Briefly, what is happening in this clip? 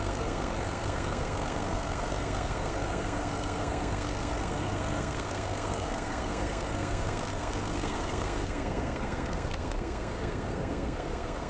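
Minibike's Ghost single-cylinder engine pulling hard under way, its pitch slowly rising as the bike gathers speed.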